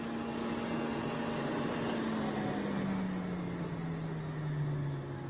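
Electric centrifugal juicer running while fruit is fed through it, a harsh shredding noise over a motor hum that drops slowly and steadily in pitch.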